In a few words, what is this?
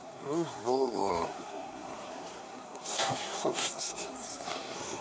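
laugh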